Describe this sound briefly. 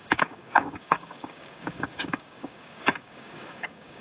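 Loose stones knocking and clacking together as they are moved by hand among dry debris: a string of irregular sharp knocks.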